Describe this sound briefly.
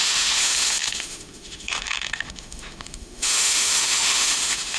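Crunching, rustling and scraping handling noises in irregular bursts with short pauses, as a wooden squirrel feeder is cleared of snow and covered.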